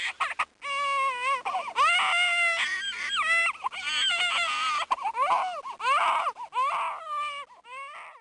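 A baby crying in a series of high-pitched wails that start suddenly and cut off shortly before the end.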